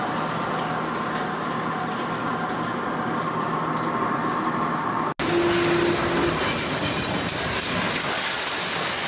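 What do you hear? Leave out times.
Spiked-roller shredders grinding and crushing material, with a clear glass-like pane cracking and crunching as the rollers draw it in, over a steady grinding noise.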